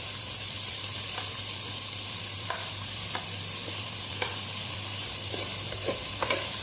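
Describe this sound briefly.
Sliced red onion and garlic sizzling in hot oil in a pan as they are sautéed, with a metal spatula scraping and clicking against the pan as it stirs them.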